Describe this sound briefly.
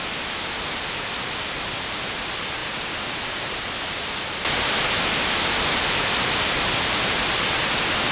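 Speaker-test noise.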